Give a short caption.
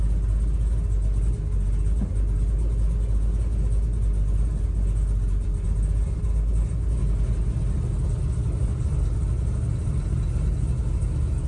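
Chevy Nova's engine rumbling steadily at low cruising speed, heard from inside the car's cabin. The engine is running well, its camshaft sounding smooth.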